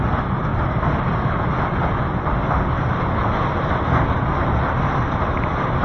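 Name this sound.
locomotive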